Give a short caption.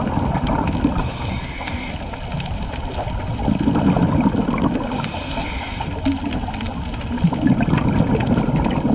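Scuba diver breathing through a regulator underwater: a short hiss on each inhale.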